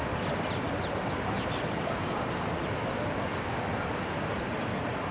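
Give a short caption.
Steady rushing outdoor noise, like wind on the microphone.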